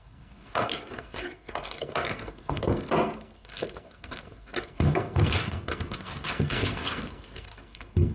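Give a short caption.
Pliers and a wrench clinking, knocking and scraping on the rear drum-brake rod and adjuster nut of a Yamaha BWS scooter, with a brake spring and loose metal parts rattling; many irregular metallic knocks.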